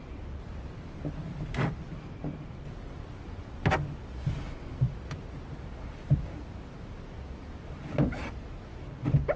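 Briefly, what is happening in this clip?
Kitchen knife slicing through button mushrooms and knocking down onto a cutting board.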